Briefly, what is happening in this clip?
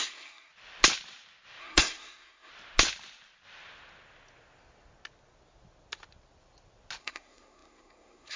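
Miltac Alpha Series M-4 carbine, a 5.56 mm AR-15 fitted with a Surefire suppressor, fired semi-automatically.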